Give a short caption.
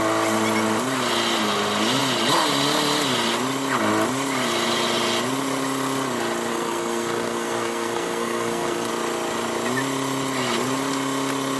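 Boat engine running while manoeuvring in to moor.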